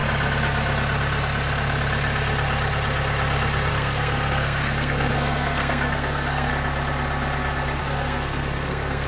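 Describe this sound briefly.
Kubota DC70 combine harvester's diesel engine running steadily on a test run.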